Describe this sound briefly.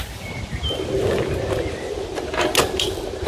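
Outdoor ambience under a low rumble, with scattered short bird chirps and several sharp clicks.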